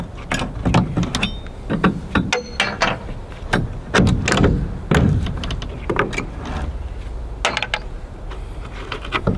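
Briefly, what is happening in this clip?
Steel hammer striking a pry bar and the bar levering nails out of wooden pallet slats: irregular metal-on-metal strikes, knocks and wooden clunks.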